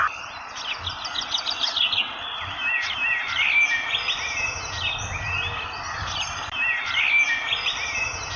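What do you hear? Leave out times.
Small birds chirping and twittering over a faint steady background hiss.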